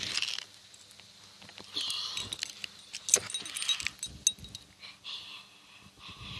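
Scattered sharp metal clinks and clicks from a fidget spinner's small steel ball bearing being handled over asphalt, with rustling handling noise between them.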